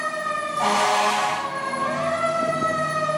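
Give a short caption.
Fire engine sirens over a running truck engine.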